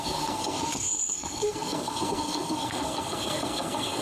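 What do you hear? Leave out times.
Narrow-gauge steam locomotive under way, heard from its footplate.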